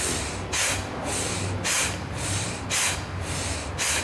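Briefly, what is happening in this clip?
A woman doing the horse-breath breathing exercise.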